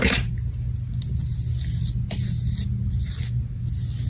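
A detangling brush pulled through damp, thick natural 4c hair, faint rustling in a few brief strokes in the second half. A short, loud burst of noise at the very start.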